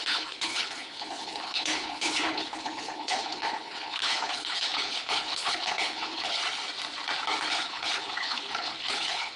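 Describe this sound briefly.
Peanuts, dals and dried red chillies sizzling in sesame oil in a metal kadai, with a metal ladle scraping and clicking against the pan as they are stirred. The tempering is frying until the peanuts turn reddish.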